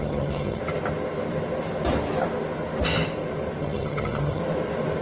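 Two sharp knocks of cookware being handled, about a second apart, the second louder and briefly ringing, over a steady background hum.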